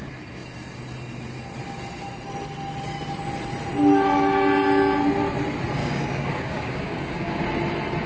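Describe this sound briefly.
Electric trains passing through a Northeast Corridor station at speed.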